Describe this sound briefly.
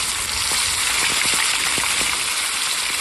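Wild mountain grapes dropped into hot oil in an aluminium foil pan.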